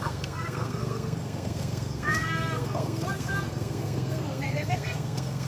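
Short, high-pitched squeaky calls that curve up and down, from the macaques. The loudest is a strong call about two seconds in. Under them runs a steady low hum.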